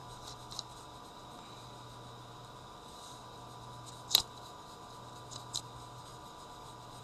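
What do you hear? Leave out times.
Pencil drawing on paper over a steady low background hum.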